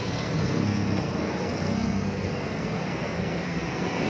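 Steady outdoor street noise: a continuous low rumble of vehicle traffic with the general din of a busy roadside.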